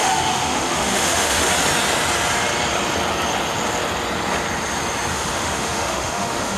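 Radio-controlled model race cars running around a dirt track, their small motors buzzing steadily.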